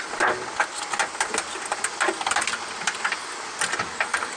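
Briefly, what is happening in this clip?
Plastic trim clips clicking and popping as the door card is prised off a Peugeot Boxer van's rear door, a rapid scatter of sharp clicks.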